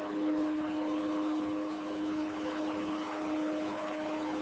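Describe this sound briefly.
Vehicles driving at speed, with a steady multi-pitched drone that holds unchanged and unbroken throughout.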